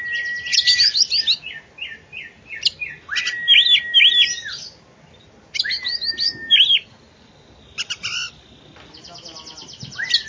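Oriental magpie-robin singing. Its phrases are clear whistles about a second long, each joined by quick higher chirps, repeating every few seconds with short pauses. A buzzy rattling trill comes shortly before the end.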